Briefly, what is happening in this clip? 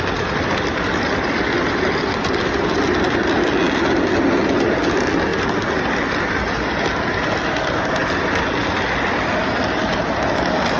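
Model electric train rolling past on its track.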